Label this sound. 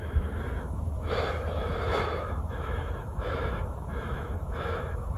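breathing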